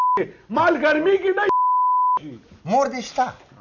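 Two steady 1 kHz tones of a broadcast censor bleep, each blanking out the talk completely: the first ends just after the start, the second lasts under a second from a little before the midpoint.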